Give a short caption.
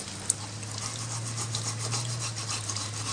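A small brush scrubbing a turtle's shell in quick scratchy strokes, over water running and splashing on tiles.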